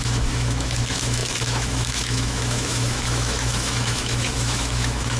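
Aluminium foil crinkling and crackling as foil-wrapped food packets are pulled open by gloved hands, in many short irregular crackles. A steady low hum runs underneath.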